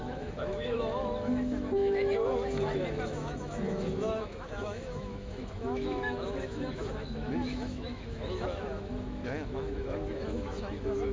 maybachufer, competing sounds - harpist & coffee2go
07.10.2008 12:15
today (market day) this place is occupied by a poor harpist. it's sunny, people are sitting around, having coffee and juice from the stand aside.
Berlin, 7 October 2008, ~12:00